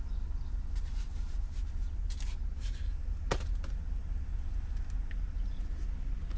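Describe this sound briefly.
Low, steady rumble of a car heard from inside the cabin.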